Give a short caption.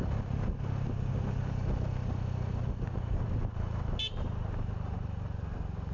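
Motorcycle engine running while being ridden, heard from the rider's seat, with heavy low rumble from wind on the microphone.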